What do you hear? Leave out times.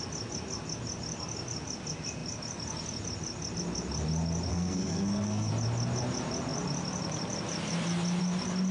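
Crickets chirping in a steady, pulsing trill.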